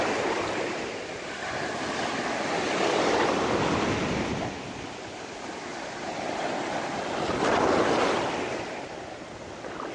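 Mediterranean surf: waves breaking and washing up onto a sandy beach in repeated swells, with the loudest break about seven and a half seconds in.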